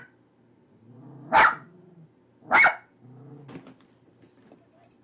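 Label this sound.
dog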